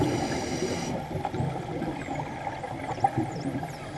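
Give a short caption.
Scuba diver's exhalation through the regulator, heard underwater: bubbles gurgling and rumbling past the camera.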